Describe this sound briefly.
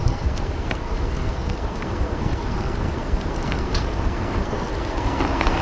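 Wind rumbling on the microphone and road noise from a moving bicycle, with scattered small clicks and rattles.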